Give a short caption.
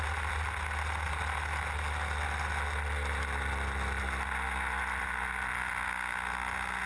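Desert Aircraft DA-150 twin-cylinder two-stroke petrol engine of a large RC aerobatic plane, heard close up from on board while running hard with its propeller turning.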